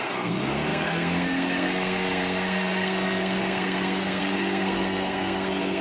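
Echo PB500 backpack blower's two-stroke engine running at speed, its carbon-clogged spark arrestor and spark plug freshly cleaned. The revs dip briefly near the start, climb back within a second or two and then hold steady: a healthy-running engine.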